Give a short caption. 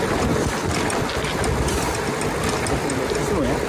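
Wind rushing over the microphone and tyre noise on rough, patched asphalt from an e-bike coasting fast downhill.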